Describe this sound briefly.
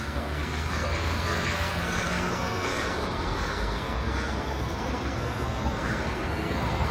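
Crows cawing.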